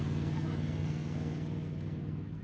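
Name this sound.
vehicle engine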